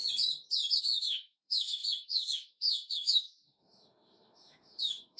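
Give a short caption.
Caged white-eye (mata puteh) singing.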